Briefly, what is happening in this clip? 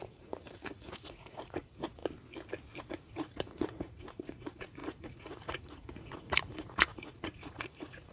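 Close-miked chewing of a bagel sandwich: bites and moist, crunchy chewing in dense runs.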